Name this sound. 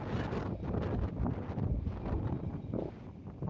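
wind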